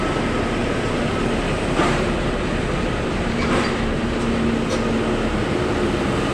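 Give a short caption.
Heavy diesel trucks running slowly through a tight hairpin bend, one after another.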